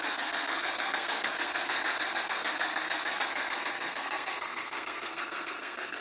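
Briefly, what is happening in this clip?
Spirit box sweeping through radio stations.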